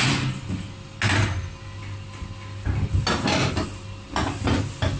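About half a dozen short clanks and knocks of metal against the enamel top of a small gas stove as it is wiped clean, the loudest right at the start.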